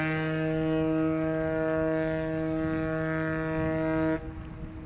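Ship's whistle sounding one long blast of about four seconds, a steady deep tone that cuts off sharply and echoes briefly after it stops. Wind and water noise run underneath.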